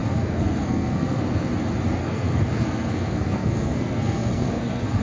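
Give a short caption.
Steady road, tyre and engine noise of a car cruising on a highway, heard from inside the car.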